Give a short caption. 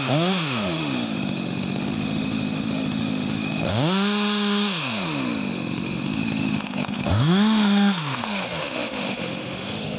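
New Stihl MS 462 two-stroke chainsaw cutting through a tree trunk, its engine note wavering under load.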